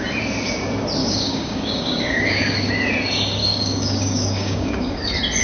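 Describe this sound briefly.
Woodland birdsong: several birds singing short chirping and warbling phrases, over a steady low hum.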